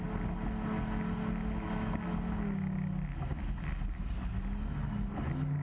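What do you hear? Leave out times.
Racing boat engine running at a steady high pitch.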